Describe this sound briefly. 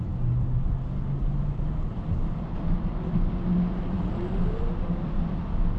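Wind rush on the microphone and tyre noise from a bicycle rolling along a paved path.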